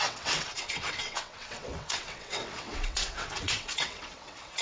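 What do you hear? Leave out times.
Knife and fork cutting through a crispy toasted wrap on a china plate: scattered crackles, scrapes and clicks of the blade and crust.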